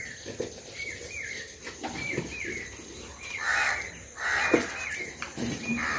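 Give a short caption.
Crows cawing again and again, harsh calls in loose groups, mixed with many quick short chirps.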